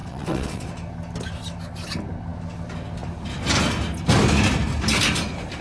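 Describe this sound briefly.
Steady low hum of an idling truck engine.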